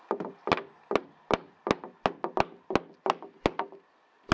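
A wooden block laid on the top edge of a car door trim panel is struck again and again, about three sharp knocks a second, with a short pause near the end. The blows knock the push-fit trim down onto the door.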